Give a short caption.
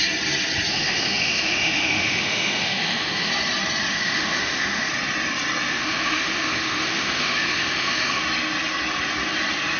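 Steam hissing from an 1893 LSWR T3 class 4-4-0 steam locomotive. The hiss is steady and slowly fades as the engine draws away.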